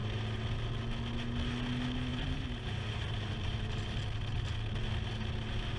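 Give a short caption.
Ferrari 458 Italia's 4.5-litre V8 running under way at moderate speed over a steady rush of wind and road noise.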